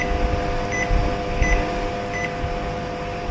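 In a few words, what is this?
printer beeper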